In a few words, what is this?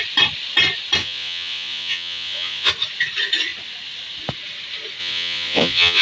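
spatula scraping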